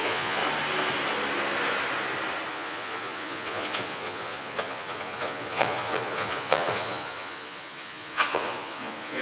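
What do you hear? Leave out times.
Scattered clicks and taps of a screwdriver and plastic door-trim parts while screws are taken out of a car's rear door panel.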